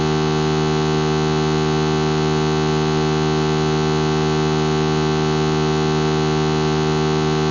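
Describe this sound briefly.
Steady electrical mains hum: an unchanging buzz with a strong low tone and a dense stack of overtones, with no other sound.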